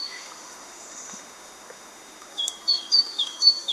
Siaudiniai, Lithuania, at river
some quitness at river